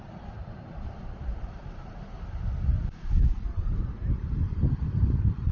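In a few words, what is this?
wind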